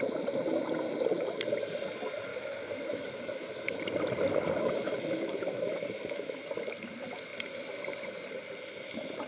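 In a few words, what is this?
underwater bubbles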